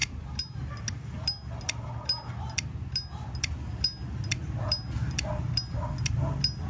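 A 1967 Zippo lighter's hinged lid being flipped open and snapped shut over and over, a sharp metallic click with a short ringing ping about twice a second. This is the old-style Zippo lid sound collectors prize.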